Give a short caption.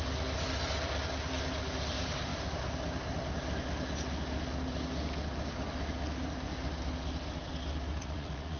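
Freight train passing behind a diesel locomotive: a steady engine drone with the rumble of cars rolling on the rails.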